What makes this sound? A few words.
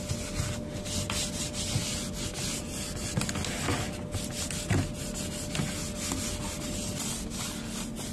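cloth rubbing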